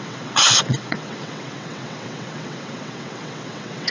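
A single short, sharp breathy burst from a person close to the microphone, like a sneeze or forceful exhale, about half a second in. Two faint clicks follow, then only a steady hiss.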